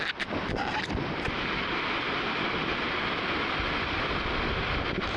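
River rapids on a whitewater slalom course rushing steadily. A few sharp knocks sound between about half a second and a second in, and one more near the end.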